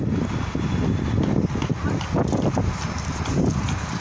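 Wind buffeting the phone's microphone, a loud, uneven low rumble, with a few crunching steps on gravel about halfway through.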